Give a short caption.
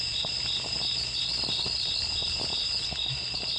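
Crickets chirping in a fast, even pulse throughout.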